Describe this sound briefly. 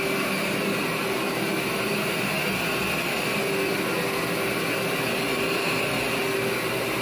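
Workhorse upright vacuum cleaner running steadily with a constant motor tone while it is pushed over carpet.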